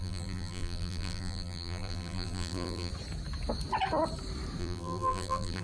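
Chickens clucking while they feed: a short burst of loud calls a little past the middle, followed by three short clucks near the end.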